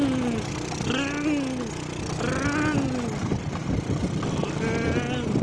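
Small motorcycle engine running steadily, under a string of loud short calls, about one a second, each rising then falling in pitch.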